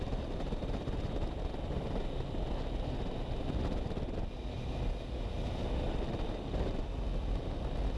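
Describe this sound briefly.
Wind rushing over the microphone of a riding Yamaha MT-09 motorcycle, with the bike's engine running underneath, steady and loud throughout.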